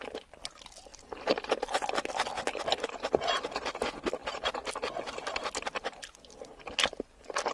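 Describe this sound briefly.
Close-miked wet chewing of a mouthful of curried rice and chicken feet: a dense run of small sticky mouth clicks, broken by a few short pauses.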